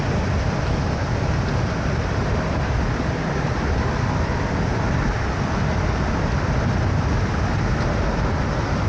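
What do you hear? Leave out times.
Steady street noise: low traffic rumble mixed with wind buffeting the microphone.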